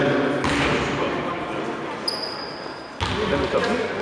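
Basketball bouncing on a gym floor in a large hall, with a short, steady, high-pitched tone about two seconds in.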